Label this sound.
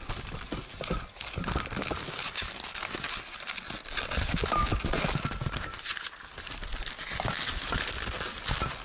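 balloon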